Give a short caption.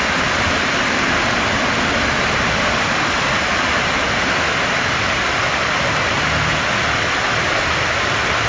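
Water rushing over a small stepped ledge cascade on a creek.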